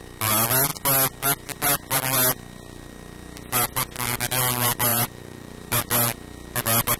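A man speaking in short phrases over a steady background hum.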